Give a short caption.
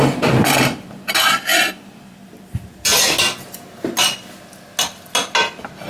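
Dishes and metal cutlery clinking and clattering in a string of sharp knocks.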